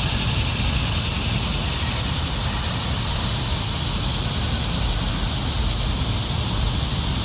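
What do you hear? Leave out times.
Insects calling in a steady, high, even drone over outdoor ambience.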